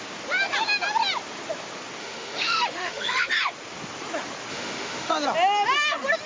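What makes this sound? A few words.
water splashing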